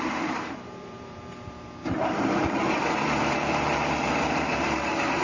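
Spindle motor of a MaxiMart 9×42 knee milling machine (a Bridgeport-type mill) running, then switched off and dying away just under a second in. It starts again abruptly about two seconds in and runs steadily with a steady hum.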